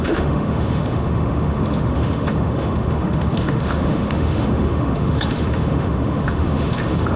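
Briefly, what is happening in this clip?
Close-miked mouth sounds of a person eating braised fish tail.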